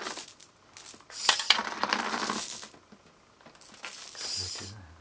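Marbles clattering and clinking against each other, loudest in a burst of quick clicks about a second in, with a softer rushing sound near the end.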